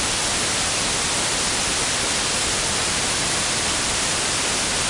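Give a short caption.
Loud, steady static hiss, even across all pitches, that cuts in and out abruptly. It is a fault in the recording's audio track that blots out the street sound.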